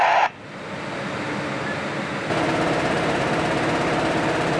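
Newspaper printing press and its conveyor running, a steady mechanical din that gets louder about two and a half seconds in. A louder sound cuts off half a second in.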